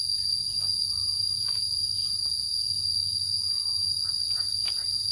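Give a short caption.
Steady high-pitched drone of insects, with faint scattered clicks and knocks.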